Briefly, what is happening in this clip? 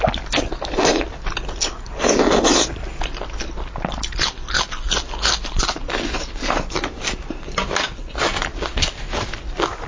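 Biting and chewing braised intestine rolls pulled from skewers, close to the microphone, with irregular chewing sounds and a few louder bites.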